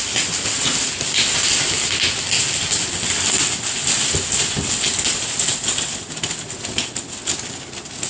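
Light irregular clicks and rattles of a child's small bicycle rolling over concrete, fading as it moves away.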